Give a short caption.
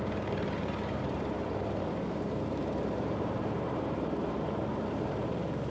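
Helicopter hovering overhead, its rotor beating steadily.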